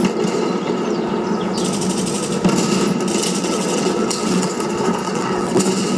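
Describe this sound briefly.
Loud, continuous rapid gunfire, machine-gun fire going on without a break.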